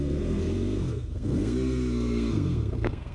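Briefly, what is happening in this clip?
Dirt bike engine running and revving up and down as it is ridden over a rough dirt trail.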